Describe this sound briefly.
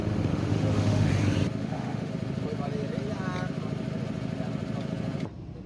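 A motor running steadily.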